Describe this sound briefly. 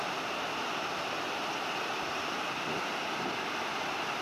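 River water pouring over a weir crest and churning white below it, a steady, unbroken rushing.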